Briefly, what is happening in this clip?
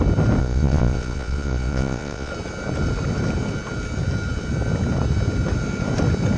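Electric drive motors of an RT4 radio-controlled bait boat whining steadily as it runs out across choppy water. Heavy low wind rumble buffets the on-board microphone.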